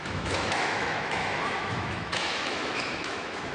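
Several sharp thuds and knocks on a squash court, about a second apart, over a steady background noise in the hall.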